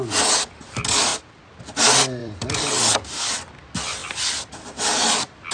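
Hand sanding block rubbing back and forth on a surfboard, about ten short, uneven strokes with pauses between them. A couple of strokes carry a brief rising-and-falling squeak.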